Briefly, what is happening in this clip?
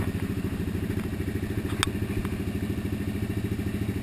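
Yamaha Grizzly 700 ATV's single-cylinder engine with an HMF exhaust running at a steady idle.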